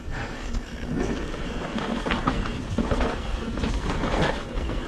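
Mountain bike riding over rough singletrack: tyres rolling over dirt and roots, with the bike's frame and drivetrain rattling in frequent clicks and knocks over a steady rumble.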